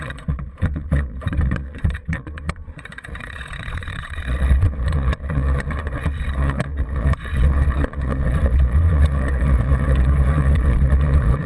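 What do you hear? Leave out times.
Mountain bike descending a grass and dirt trail, heard through an action camera mounted on the front fork.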